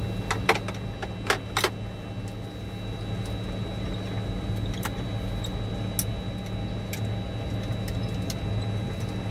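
Flightdeck of a DC-9-14 taxiing, its rear-mounted Pratt & Whitney JT8D turbofans at idle: a steady low hum with a thin high whine over it. A few sharp clicks come about a half to two seconds in.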